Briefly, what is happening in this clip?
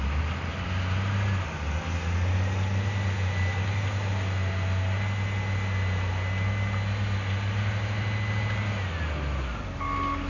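John Deere 624J wheel loader's diesel engine working under load, its revs rising and falling as it digs into a dirt pile and carries the bucket.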